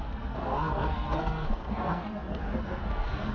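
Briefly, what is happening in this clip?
125cc motocross bike engine revving hard, its pitch sweeping up and dropping again several times as it accelerates and shifts, over a steady low rumble.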